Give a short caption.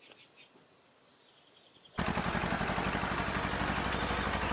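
Birds chirping, with a few light clicks as small bricks are set into a toy trailer.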